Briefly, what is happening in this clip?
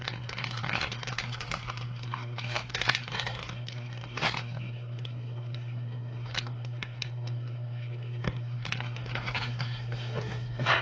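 Steady low hum under scattered soft rustling and crackling noises, with a few slightly louder crackles.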